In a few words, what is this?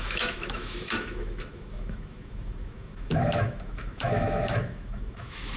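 testing machine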